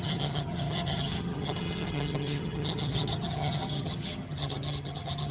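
Pen scratching on paper, writing a line of cursive in a run of short strokes.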